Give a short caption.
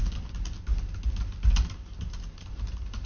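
Computer keyboard typing in quick, uneven runs of keystrokes, faint throughout.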